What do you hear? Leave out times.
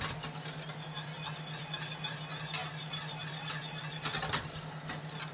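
A spatula stirring and scraping thickening bechamel sauce in a stainless steel saucepan.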